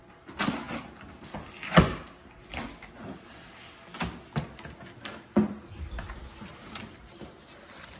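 Cardboard speaker box being opened: a knife slitting the packing tape, then the flaps pulled open with a run of cardboard scrapes and knocks, the loudest nearly two seconds in.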